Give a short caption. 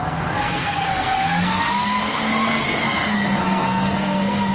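Toyota HiAce rally van's engine revving as it slides across wet gravel.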